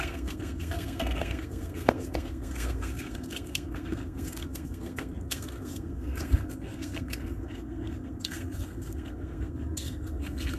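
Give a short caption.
Close-up biting and chewing of soft, snowy freezer-frost ice: irregular crisp crunches throughout.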